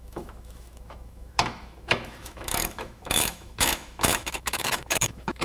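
A 15 mm wrench working bolts loose under the car: a quick run of sharp metallic clicks, about three a second, that starts about one and a half seconds in and stops abruptly near the end.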